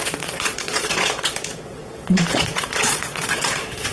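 Clear plastic packaging crinkling as it is handled: a run of quick crackles and rustles, with a short pause near the middle.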